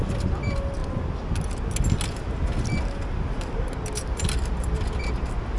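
Light, irregular metallic clinking and jingling over a steady low rumble of city traffic.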